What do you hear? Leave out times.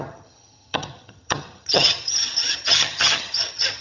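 Cordless drill boring holes into a pine board.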